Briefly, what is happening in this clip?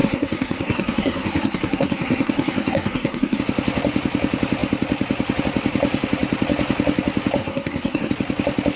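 Engine-driven circular sawmill ripping a long plank of waru timber: the engine runs with a fast steady beat under the hiss of the blade cutting through the wood.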